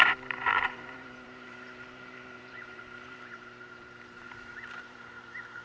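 Handling noise on a handheld camera's microphone: a few loud rubs and knocks in about the first second. After that comes a faint steady hum with a few short, faint high chirps.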